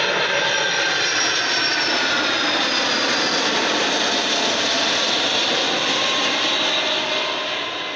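Four-engine Boeing 747-400 freighter on final approach with gear down, its jet engines giving a loud whine and rush whose tones slide down in pitch as it passes. The sound fades over the last couple of seconds.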